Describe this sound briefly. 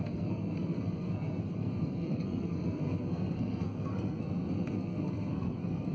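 Steady low roar of engine and airflow noise inside the cabin of an Airbus A320-family airliner descending on approach.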